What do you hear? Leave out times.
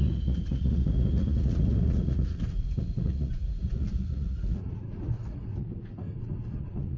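Steady low rumble and clatter of a Korail Mugunghwa passenger train running, heard from inside the carriage.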